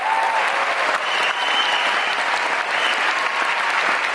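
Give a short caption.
A large concert-hall audience applauding.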